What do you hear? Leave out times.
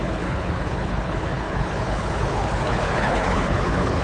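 Freight locomotive horn on an approaching Norfolk Southern coal train, sounding several chord blasts over a steady low rumble.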